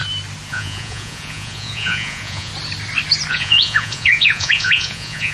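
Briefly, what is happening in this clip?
Songbirds chirping and calling in short, scattered notes.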